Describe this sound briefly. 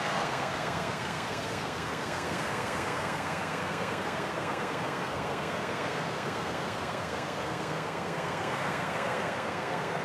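Sea waves washing onto a shore.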